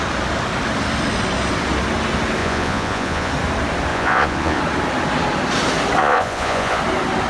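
Metro light-rail train arriving at a platform over steady road-traffic noise, sounding two horn blasts: a short one about four seconds in and a longer one a couple of seconds later.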